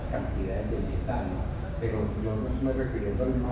Cra., Medellín, Belén, Medellín, Antioquia, Colombia - Convesaciones inseperadas
Este pasillo misterioso se encuentra mojado porque está cerca a una piscina, de allí se pueden
analizar las pisadas de aquellos que han osado en adentrarse en el recóndito y frío pasillo a las
4:00 pm